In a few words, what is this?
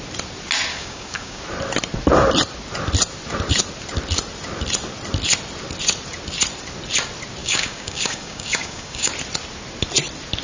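scissors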